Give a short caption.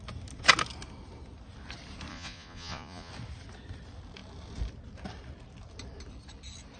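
Scattered clicks, scrapes and rustles of flexible plastic electrical conduit being handled, fed into a wall junction box and cut with hand cutters, over a low steady rumble.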